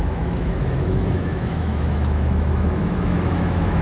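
2016 Subaru Legacy driving slowly, heard from inside the cabin: a steady low engine hum with road noise.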